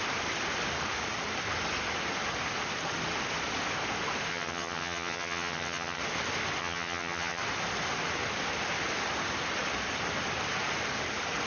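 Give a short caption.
Steady, even hiss of falling water.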